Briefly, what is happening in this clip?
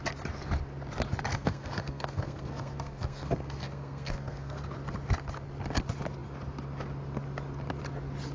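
Hands handling a small cardboard box and a plastic portable radio close to the microphone: scattered clicks, scrapes and rustles of cardboard and plastic. A steady low hum runs underneath.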